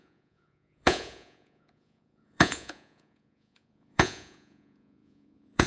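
A hammer striking a steel splitting wedge five times, evenly about one and a half seconds apart, each blow a sharp clank with a short ring. The wedge is being driven into a stringy sycamore log that is not splitting apart.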